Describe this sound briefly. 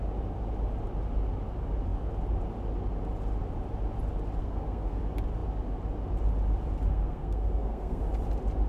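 A car driving steadily: continuous road and engine noise that is heaviest in the low rumble and stays even throughout, with a few faint ticks.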